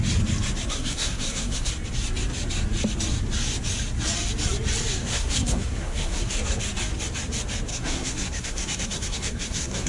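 Quick, steady back-and-forth scrubbing strokes of a hand-held cleaning pad against the sidewall and sole of a white sneaker, a dry scratchy rubbing repeated several times a second.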